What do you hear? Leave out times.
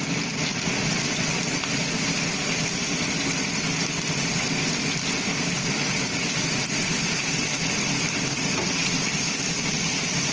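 Kitchen range hood fan running steadily over whole fish frying in hot oil in a nonstick pan, the oil sizzling under the drone.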